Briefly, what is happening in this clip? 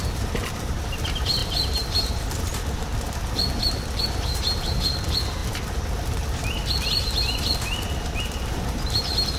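Small birds chirping.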